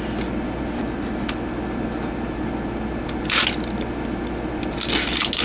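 Foil Magic: The Gathering booster pack wrapper crinkling as it is handled: one short crinkle about three and a half seconds in, then a quick cluster of crinkles near the end that cuts off abruptly.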